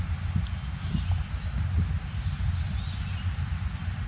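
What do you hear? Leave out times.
Birds chirping in short, repeated high calls over a steady high insect drone and a low rumble of wind on the microphone.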